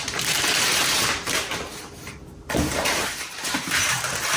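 Clear plastic bag crinkling and rustling as a trail camera is unwrapped from it, with a short pause about two seconds in, then a light knock and more rustling.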